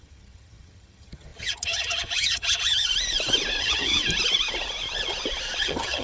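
Spinning reel being cranked, a wavering whir with clicks that starts about one and a half seconds in, as a hooked bass is reeled in.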